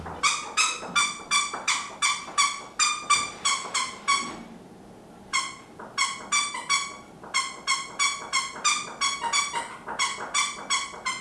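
Squeaky toy doll squeezed over and over, giving short shrill squeaks about three to four a second, with a brief pause about four and a half seconds in.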